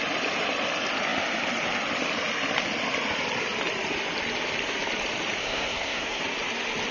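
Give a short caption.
A small mountain stream splashing and trickling over a rocky cascade.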